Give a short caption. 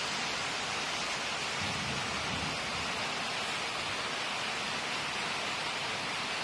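Steady, even rushing noise throughout, with a few faint soft knocks.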